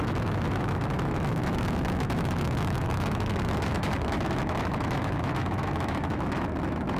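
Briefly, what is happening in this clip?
Falcon 9 first stage's nine Merlin engines during ascent: loud, steady rocket engine noise, strongest in the low range.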